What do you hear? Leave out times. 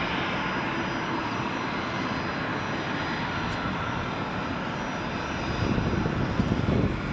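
Bombardier CRJ-200 regional jet with twin rear-mounted General Electric CF34 turbofans passing close on landing approach.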